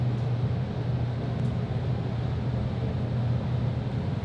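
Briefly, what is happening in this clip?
Steady low mechanical hum under an even rushing noise, unchanging throughout.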